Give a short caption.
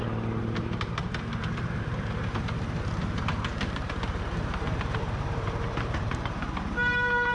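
Small miniature-railway locomotive engine running steadily as it hauls a passenger train.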